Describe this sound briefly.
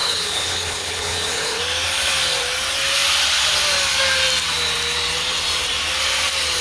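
Angle grinder fitted with a Manpa toothed carving cutter, switched on and cutting into wood. The motor's whine sags and recovers again and again as the cutter bites and eases off, over a steady grinding rasp.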